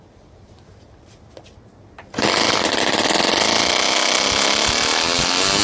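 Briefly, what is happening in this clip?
Frog 500 model aero engine, a spark-ignition engine running on glow-plug ignition. A few faint clicks come first.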